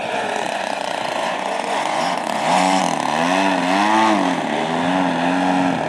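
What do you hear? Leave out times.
DLE-35RA single-cylinder two-stroke gas engine and propeller of a 75-inch Extra 330 LT model aerobatic plane, its pitch swinging up and down again and again as the throttle is worked while the plane hangs nose-up on its propeller.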